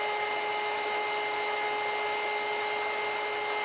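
Electric heat gun running steadily: an even rush of blown air with a steady motor whine, heating a plastic articulator hinge to soften it.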